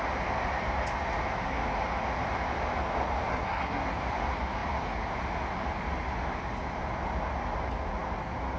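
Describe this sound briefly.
Steady running noise heard inside the cabin of an E5 series shinkansen at speed in the Seikan Tunnel: a constant deep rumble with a rushing hiss of wheels and air.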